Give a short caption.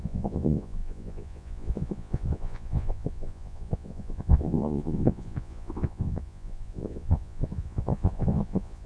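A woman's stomach growling and gurgling on an empty stomach after exercise: a dense, irregular run of small pops and bubbly gurgles.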